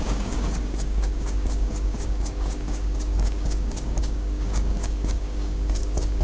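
Fingertips picking and rubbing at the edge of a paper tag, lifting off a thin acetate stencil mask: faint scratchy rustles and many small ticks.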